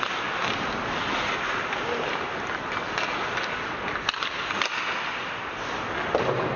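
Ice hockey play on the rink: skate blades scraping and carving across the ice, with several sharp clacks of sticks and puck, a few of them close together near the middle.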